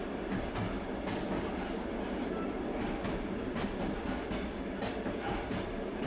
tambour train, Arkhangelsk Region, Russia - tambour train
tambour train
Recorded on Zoom H4n.
В тамбуре поезда.